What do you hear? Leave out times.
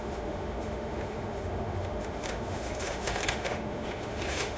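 Paper rustling and crinkling as hands handle small scalloped paper tags and work them in and out of a kraft-paper pocket.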